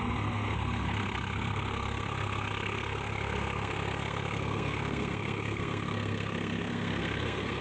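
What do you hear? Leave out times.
Swaraj 855 FE tractor's three-cylinder diesel engine running steadily under load, driving a rotary tiller through flooded paddy mud.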